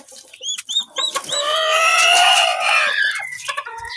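Chicks peeping in short high chirps, a few about a second in and more near the end. In between comes a longer, steady call from an adult fowl, the loudest sound here.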